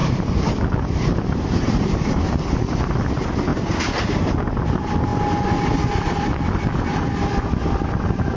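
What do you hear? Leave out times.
Electric suburban train running at speed, heard from its open door: a steady rumble of wheels and carriages, with wind buffeting the microphone.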